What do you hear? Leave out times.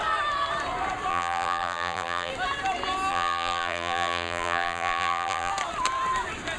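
Spectators shouting and cheering on passing cross-country runners, many voices overlapping with long drawn-out calls, over a low steady rumble.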